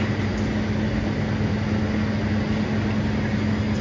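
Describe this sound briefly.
Natural gas and oxygen glassblowing bench torch burning steadily, a constant hiss of flame over a steady low hum.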